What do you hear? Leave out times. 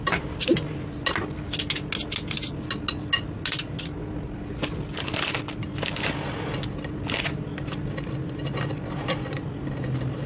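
Salad being stirred and mixed in a glass bowl.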